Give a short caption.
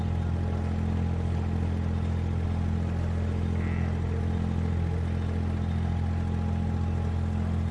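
An engine running steadily, a loud low drone that holds the same pitch throughout.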